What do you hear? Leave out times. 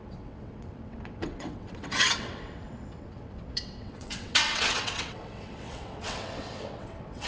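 Metal knocks and clinks of engine parts being handled and set into an aluminium engine block during hand assembly.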